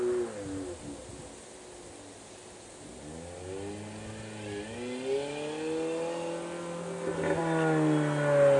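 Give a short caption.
A small hatchback's engine and exhaust revving as the car drives past several times, its pitch climbing and falling in long sweeps.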